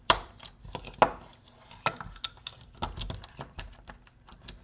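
Irregular small clicks and taps of plastic being handled as wire connectors are squeezed and pushed through the opening of a printed plastic enclosure, with two louder knocks in the first second and a half.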